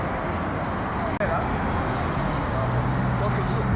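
City street traffic noise, a steady wash of passing vehicles with voices of people around, broken by a momentary gap about one and a half seconds in. A low engine hum joins in the last second.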